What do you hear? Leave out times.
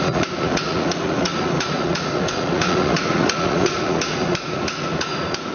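Blacksmith's hand hammer striking red-hot steel bar on an anvil in a fast, steady rhythm of blows, with the anvil ringing under them.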